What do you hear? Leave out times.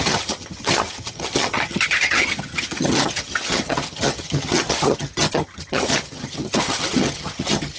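Steel plastering trowels and floats scraping and slapping wet cement mortar onto a concrete ceiling, in quick, irregular strokes.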